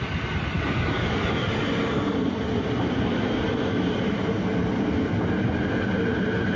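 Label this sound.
electric train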